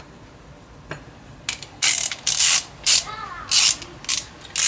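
About six short hissing strokes, each a fraction of a second long, starting about two seconds in, from hand work on chainsaw engine parts.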